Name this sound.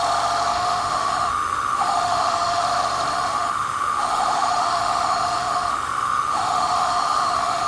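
lathe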